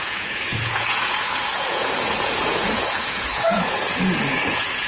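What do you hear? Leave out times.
Hot oil sizzling and bubbling steadily around a maida farsi puri as it deep-fries in a pan, with scattered small crackles.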